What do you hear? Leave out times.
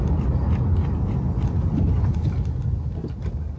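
A car driving slowly over rough, broken pavement, heard from inside the cabin: a steady low rumble of engine and road noise, with scattered small ticks and rattles.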